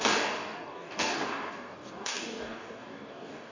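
Three sharp cracks of a foosball being struck hard by the rod figures and hitting the table, about a second apart, the first the loudest, each ringing on briefly in a large hall.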